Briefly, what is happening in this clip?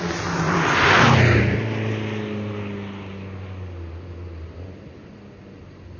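Turbocharged Fiat 500 with a Madness aftermarket exhaust and BMC air intake driving past.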